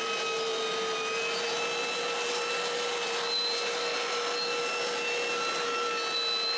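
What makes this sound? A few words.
leaf blower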